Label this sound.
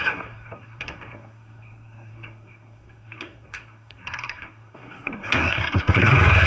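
ATV engine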